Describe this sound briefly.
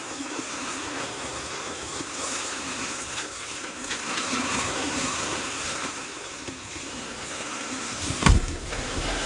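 Sea washing in over a concrete slipway, a steady rushing of small waves, with gusts of wind buffeting the microphone.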